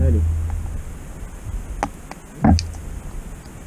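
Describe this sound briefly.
Camera knocking against the stone walls of a narrow air shaft as it is lowered and swings.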